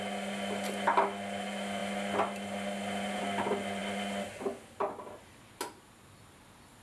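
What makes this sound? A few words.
washing machine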